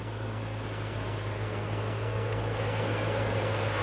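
An off-road vehicle's engine running steadily, an even low hum with a hiss above it and no change in speed.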